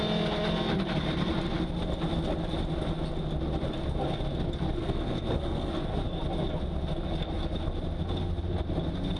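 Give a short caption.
Volvo 850 folkrace car's five-cylinder engine heard from inside the cabin, revving hard and dropping back repeatedly.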